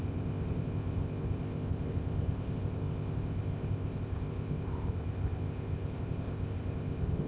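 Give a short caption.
The Cummins ISL9 diesel of a 2011 NABI 416.15 transit bus, heard from inside the cabin, running steadily at an even pitch with no revving. A faint steady high tone sits above it.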